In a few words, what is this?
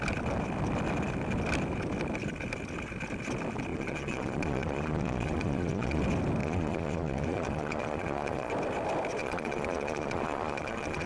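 wind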